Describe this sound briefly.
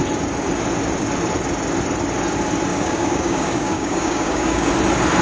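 Milan Metro line M2 train running, heard from on board, with steady rumble and rail noise.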